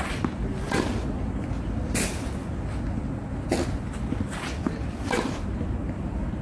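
Tennis racket striking a ball twice, about four and a half seconds apart, each a sharp crisp hit. Fainter knocks and scuffs come in between.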